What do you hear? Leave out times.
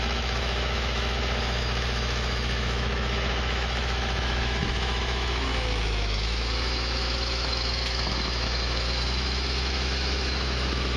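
Bandit stump grinder's engine running steadily.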